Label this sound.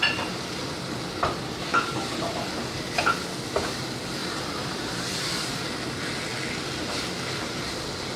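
frying food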